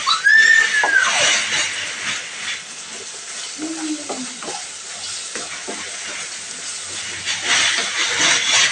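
Wooden spatula stirring and scraping spice masala that sizzles in hot oil in a kadhai. A short high squeal about half a second in is the loudest moment.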